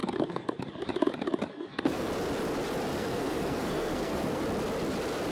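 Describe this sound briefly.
Dense fireworks crackling and popping, put through altered effects.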